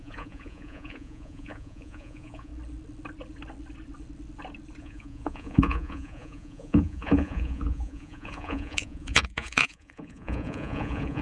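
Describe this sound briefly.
Steady hum of a boat motor running at idle, with loud knocks and bumps against the aluminium hull.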